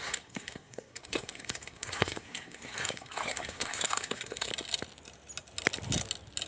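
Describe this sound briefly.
Close handling noise of fishing tackle.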